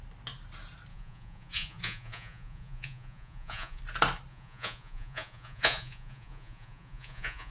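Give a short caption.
Cardboard box and clear plastic packaging being opened and handled on a table: scattered clicks, taps and crinkles, a few of them sharper snaps, over a faint steady low hum.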